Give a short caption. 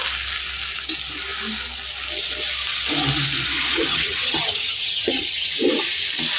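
Frying sizzle in a kadhai as boiled peas and cauliflower are stirred into fried onion and turmeric with a slotted metal spatula, the spatula scraping now and then.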